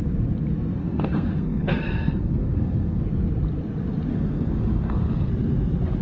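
Steady low rush of water pouring through a concrete spillway, with a few small clicks and a short higher-pitched sound about one and a half seconds in.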